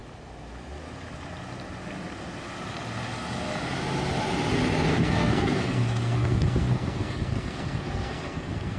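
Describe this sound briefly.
Chevrolet/Crestline ambulance driving past, its engine and tyres growing louder as it approaches.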